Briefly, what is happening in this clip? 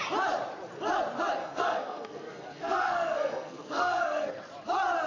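A group of dancers shouting together in rhythm.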